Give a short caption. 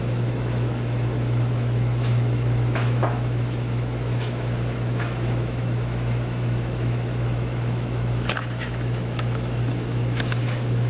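A steady low mechanical hum, like a motor or fan running.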